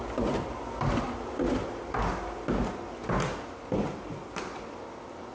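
Footsteps going down a staircase, a thud with each step at a steady walking pace, about eight in all, stopping about four and a half seconds in.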